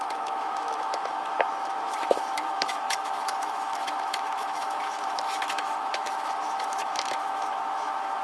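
Scattered small clicks and taps of hands removing the wheel and wheel nut from an RC crawler's axle, a few sharper ones about one and a half to three seconds in. A steady hum runs underneath.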